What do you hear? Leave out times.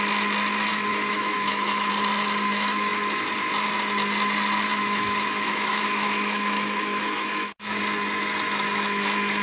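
A ladle knocks and scrapes lightly against a metal pressure cooker while meat is stirred.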